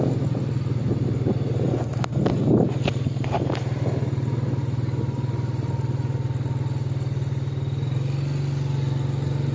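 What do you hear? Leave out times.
Small motorcycle engine running steadily as it rides along, with wind noise on the microphone.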